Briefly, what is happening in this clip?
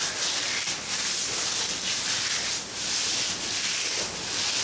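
Hands smoothing thick deep conditioner through wet coily hair.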